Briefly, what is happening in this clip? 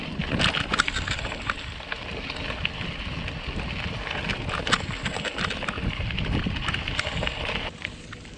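Mountain bike riding over a stony dirt track: tyres crunching and crackling on gravel and loose stones, with wind noise on the microphone.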